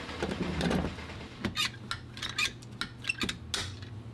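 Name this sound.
power drill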